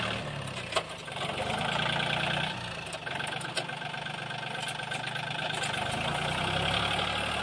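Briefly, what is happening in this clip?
VST 929 DI EGT compact tractor's diesel engine running steadily under light load as it pulls a seed drill, with a few sharp clicks and knocks from the rig.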